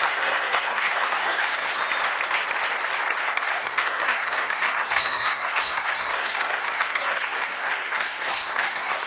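A large crowd applauding, loud and steady throughout.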